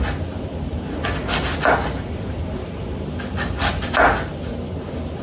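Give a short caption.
Kitchen knife slicing an onion thinly by hand, the blade knocking on the cutting board at each cut.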